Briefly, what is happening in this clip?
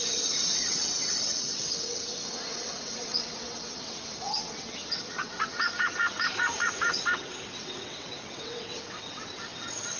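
Lions calling: a loud call trailing off into a run of quick short grunts.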